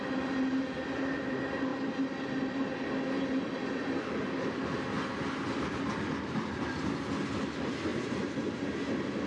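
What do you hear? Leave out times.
Canadian National freight train cars rolling past close by: a steady, loud rumble of steel wheels on the rails with rhythmic clickety-clack over the rail joints.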